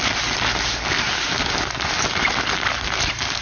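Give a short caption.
Glossy nylon puffer jacket crinkling and swishing as a hand rubs and squeezes the quilted fabric: a dense, continuous run of crisp crinkles.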